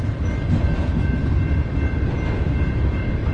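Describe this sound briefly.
BNSF double-stack intermodal train passing, its container cars running over the rails with a steady rumble and clicks from the wheels. A steady high ringing tone sounds over it.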